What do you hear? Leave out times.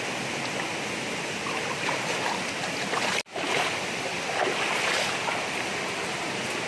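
Shallow rocky stream running steadily.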